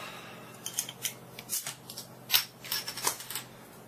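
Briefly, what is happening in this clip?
A metal bottle opener and a glass beer bottle clinking as the cap is pried off: a quick run of sharp metallic clicks and clinks.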